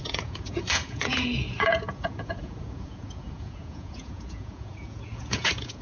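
Sharp knocks of a hard plastic tail-light housing and a wooden plank against concrete paving slabs: two knocks about a second apart early on, then a quick pair near the end.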